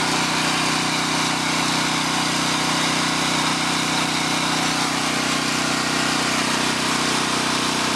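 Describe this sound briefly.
Sportsman 4000LP portable generator's single-cylinder engine running steadily under test.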